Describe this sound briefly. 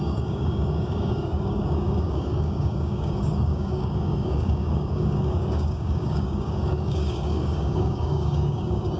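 Steady low rumble inside a 2019 ENC Axess bus under way, from its Cummins Westport L9N natural-gas engine and road noise, with a few faint clicks.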